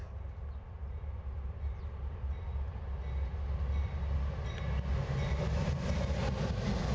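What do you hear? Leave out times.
BNSF double-stack intermodal container train approaching and passing at speed.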